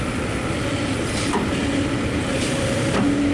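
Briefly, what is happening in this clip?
Kobelco SK200 hydraulic excavator running, its diesel engine and hydraulics working steadily as the boom and bucket are moved.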